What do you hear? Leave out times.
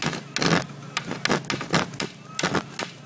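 Chalk writing on a blackboard.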